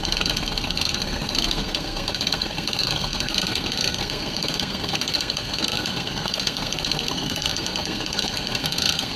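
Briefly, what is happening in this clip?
A crowd of moped engines running at idle in a queue, a steady buzzing clatter.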